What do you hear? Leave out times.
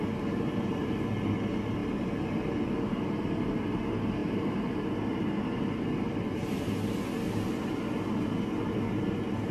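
Steady rushing noise of a gas burner under a wok.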